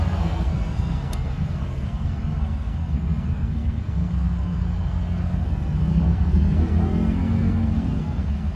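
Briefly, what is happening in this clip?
Car interior road and engine noise picked up by a dash camera's built-in microphone.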